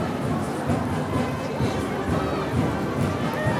Place Emile Zola, Barjols, France - La saint Marcel 2019
Célébration du Saint Marcel patron protecteur de la ville
Celebration of Saint Marcel patron saint of the city